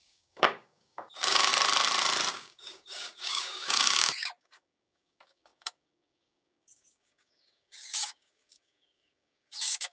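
A power drill at work on pocket-hole joints in pine framing: one run of about a second and a half, then two shorter bursts. A sharp knock of wood comes just before, and scattered small clicks and another knock of handled timber follow.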